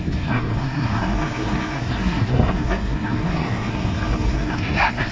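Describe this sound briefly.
Road traffic passing close by: a steady low rumble of vehicles.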